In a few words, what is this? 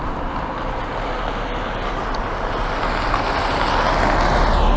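vehicle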